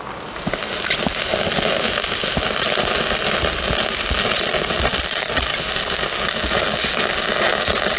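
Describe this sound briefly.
Raw chicken yakitori skewers sizzling on a wire grill net over a charcoal-fired shichirin as the meat starts to cook.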